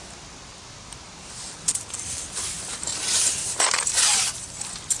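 A telescopic fishing rod being extended by hand. From about two seconds in, the carbon sections slide out with rasping rubs and sharp clicks as each one is pulled and seated.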